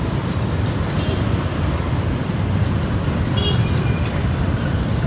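Steady city street traffic noise, the low rumble of passing engines, with a few short high-pitched peeps scattered through it.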